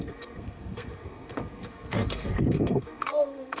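Metal tool clicking, knocking and scraping against a stainless steel boat steering wheel's hub as the wheel is pried off its helm shaft, with a loud knock about two seconds in. The wheel is stiff on the shaft because of corrosion.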